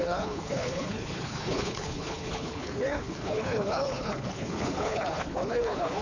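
People's voices on deck over the steady low drone of a boat's engine.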